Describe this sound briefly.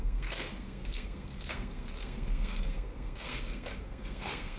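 Crinkling and rustling of wrapping in many irregular, sharp crackles, as a new guillotine paper-cutter blade is unwrapped. A low steady hum lies under it.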